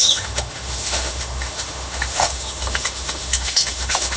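Leaves and twigs rustling and crackling as a bamboo pole with a net bag is worked against a weaver-ant nest in the tree canopy: scattered light clicks over a low rumble.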